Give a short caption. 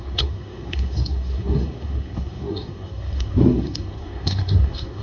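Close-up chewing of fried chicken: many short, irregular wet mouth clicks and smacks as the meat is bitten and chewed, over a low steady rumble.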